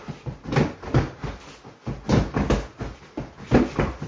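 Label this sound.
punching bag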